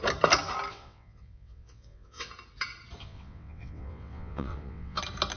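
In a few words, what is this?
power screwdriver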